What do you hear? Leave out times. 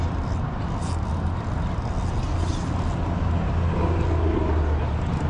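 Steady low outdoor rumble with an even background hiss and a few faint ticks.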